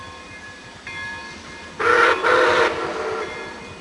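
Steam whistle of Pere Marquette 1225 sounding in two quick blasts about two seconds in, lasting about a second in all. A bell rings in the pauses before the whistle.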